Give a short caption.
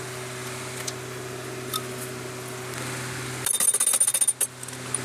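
Metal parts of a small milling machine being worked by hand: three spells of rapid metallic clicking.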